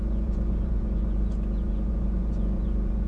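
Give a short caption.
Steady low hum and drone, with a few faint clicks and a small tap from handling tools on a workbench.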